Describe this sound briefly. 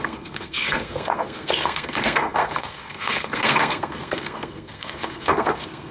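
Paper pages of a thin paperback book being turned and handled: soft rustles and swishes.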